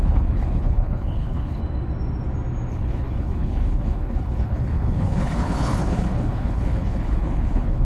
W 125 St/12 Av, New York, NY, USA - Inside a water pipe on Riverside Drive Viaduct 2
Sounds of Riverside Drive Viaduct recorded by placing a zoom h6 inside a water pipe.
10 November 2019, 13:50